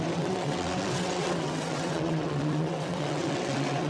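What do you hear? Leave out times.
A field of IMCA Sport Compact race cars, front-wheel-drive four-cylinder compacts, racing on a dirt oval. Several engines overlap, their revs rising and falling as the cars go through the turns and down the straights.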